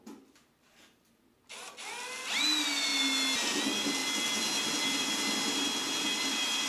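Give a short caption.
A Ridgid cordless drill drives self-drilling screws through 18-gauge galvanized sheet steel.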